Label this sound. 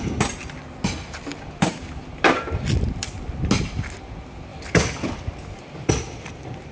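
footsteps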